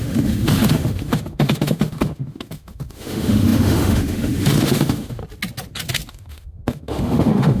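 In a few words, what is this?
balloon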